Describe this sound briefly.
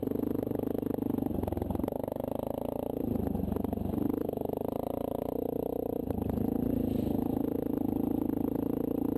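Honda CRF230L dual-sport motorcycle's single-cylinder four-stroke engine running steadily while riding a rough dirt trail.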